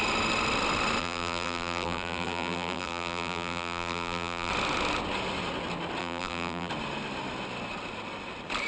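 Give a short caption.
Traxxas Summit RC truck's electric motor and gears whining.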